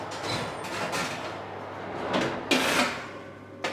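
Knocks and clatter of a domestic oven door and its wire rack being handled as a heated foam PVC sheet is lifted out, with a sharp knock near the end.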